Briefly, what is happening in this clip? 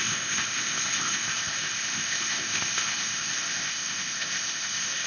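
Handheld milk frother whirring in a stainless steel pitcher, churning milk into foam with a steady, watery sound.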